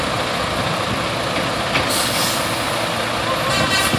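Heavy trailer truck's diesel engine running steadily while it manoeuvres. An air-brake hiss comes about two seconds in, and a short high-pitched tone sounds near the end.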